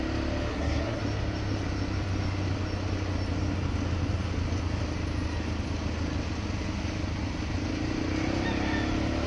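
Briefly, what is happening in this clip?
ATV engine running steadily while driving along a road, its pitch holding nearly constant with little revving, over a continuous rush of road and air noise.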